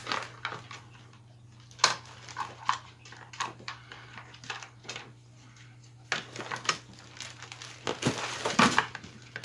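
Handling noise from assembling a gaming chair: the metal armrest bracket clicking and knocking against the seat as it is lined up with the screw holes. There are scattered sharp knocks throughout and a longer stretch of rustling about seven and a half seconds in.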